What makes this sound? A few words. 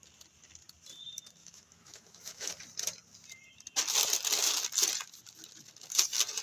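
newspaper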